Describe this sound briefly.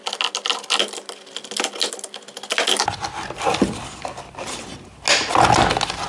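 Utility knife cutting and shaving away flimsy plastic ledges and braces inside a lawnmower battery-pack case: irregular clicks, snaps and scrapes.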